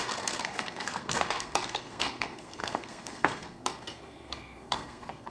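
A plastic bag crinkling briefly, then chocolate candy melts clicking one at a time into the plastic melting tray of a toy chocolate maker: irregular small clicks, a few a second, growing fainter.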